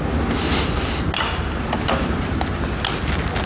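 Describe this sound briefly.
Irregular sharp plastic clicks and taps of fuel return line clips and connectors being pried up and worked off the diesel injectors with a screwdriver.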